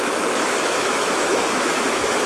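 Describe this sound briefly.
Shallow rocky stream running over and around rocks in small riffles: a steady, even rush of water.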